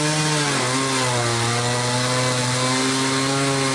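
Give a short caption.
Echo CS-590 Timberwolf chainsaw's two-stroke engine cutting into a large log.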